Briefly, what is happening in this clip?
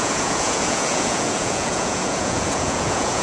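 Ocean surf washing onto a sandy beach, a steady, unbroken rush of waves.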